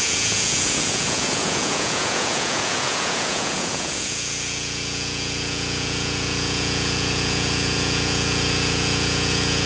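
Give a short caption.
Tanabe H-74 two-stage, water-cooled marine air compressor running on its electric motor, a steady mechanical hum.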